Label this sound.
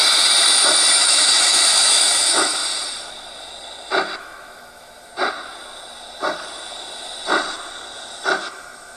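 model locomotive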